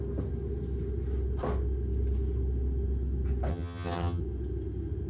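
A few short clicks and knocks, the two loudest about one and a half and three and a half seconds in, over a steady low hum.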